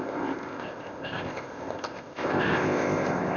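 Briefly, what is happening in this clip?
Fat-tire electric mountain bike ridden over a rough dirt trail: rolling tyre noise with scattered clicks and rattles from the bike.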